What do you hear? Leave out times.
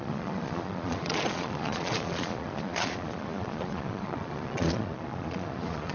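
Car door unlatching and opening.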